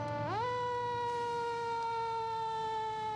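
Fire engine siren sweeping up in pitch in the first second, then holding one long note that slowly sinks in pitch.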